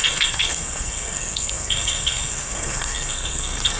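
Insects chirping: a steady high buzz, with three short runs of rapid chirps.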